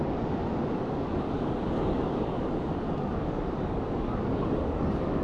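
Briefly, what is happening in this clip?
Steady beach ambience: ocean surf rushing continuously, with wind on the microphone.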